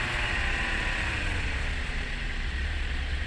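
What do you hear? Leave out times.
Paramotor engine and propeller running at a steady speed in flight.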